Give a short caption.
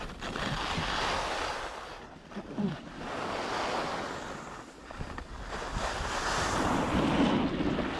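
Alpine skis (Salomon S/Force) carving turns on firm, chopped-up piste snow.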